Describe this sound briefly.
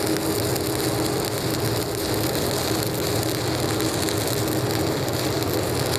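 Stick (shielded metal arc) welding arc crackling and sizzling steadily as the electrode burns, laying the hot pass in an open-root steel plate joint. A steady low hum runs underneath.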